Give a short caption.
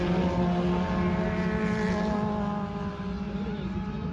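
Several small dirt-track race cars' engines running around the oval, with pitches that keep rising and falling as the cars accelerate and pass.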